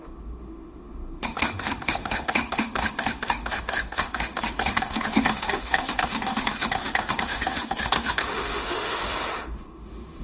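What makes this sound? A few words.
whisk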